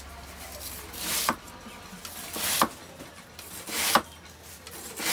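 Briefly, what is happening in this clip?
A handleless, blade-only knife pressed down through a slab of freshly made kaminari-okoshi (puffed rice bound with syrup, its surface set but its centre still soft) along a wooden guide bar.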